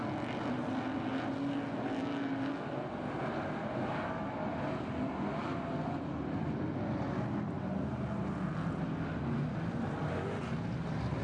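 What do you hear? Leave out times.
Several BriscaF1 stock cars' V8 engines running together, a steady, loud rumble with no sharp revving.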